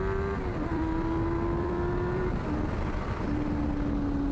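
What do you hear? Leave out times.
Benelli motorcycle engine pulling away and accelerating hard.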